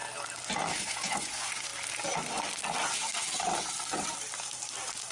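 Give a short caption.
An egg frying in butter in a nonstick pan: steady sizzling with many sharp crackles and pops. A spatula scrapes and taps the pan as it is worked under the egg.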